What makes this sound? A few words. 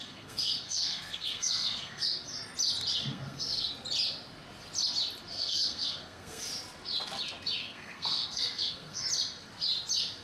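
sparrow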